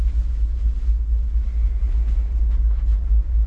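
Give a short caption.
Steady low rumble of a car ferry's engines and hull heard from inside the ship, with occasional creaks and clicks as the ship works in a rough sea.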